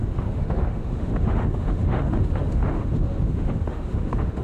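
Wind buffeting the microphone of a camera mounted on a road bike riding at around 32 to 35 km/h. It is a loud, steady low rumble mixed with tyre and road noise.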